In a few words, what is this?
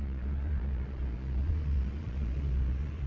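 rumble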